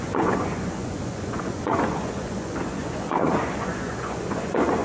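Tennis ball struck back and forth by rackets in a baseline rally: four sharp hits, one about every one and a half seconds.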